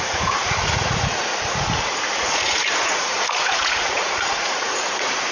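A fishing cast with a spinning rod, over wind on the microphone and lakeside ambience: a short hiss of line about two and a half seconds in, then a sharp click, with a few faint ticks after.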